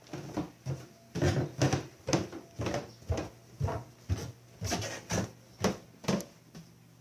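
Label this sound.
footsteps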